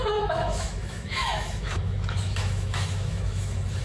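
A woman's brief chuckle at the start, then a few faint knocks over a low steady hum that comes in about halfway through.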